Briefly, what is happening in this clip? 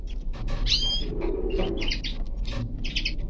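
Finches calling in short high chirps, with a pigeon cooing over and over at an even pace beneath them.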